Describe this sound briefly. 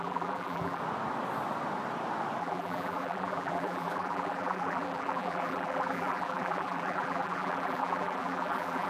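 Steady road traffic noise, an even wash of passing cars with no single vehicle standing out.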